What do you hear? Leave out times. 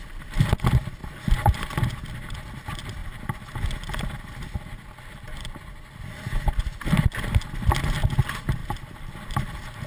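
Mountain bike descending a rough forest trail, heard from a camera mounted on the bike: wind on the microphone and tyre noise, broken by frequent clattering knocks as the bike rattles over roots, rocks and wooden planks.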